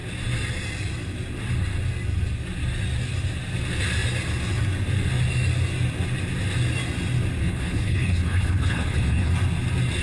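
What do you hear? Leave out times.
Double-stack intermodal container train rolling past on steel well cars.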